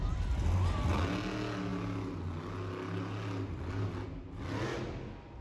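Bigfoot monster truck's engine revving as it drives onto a row of junk cars. A deep rumble at first, then the revs rise and fall.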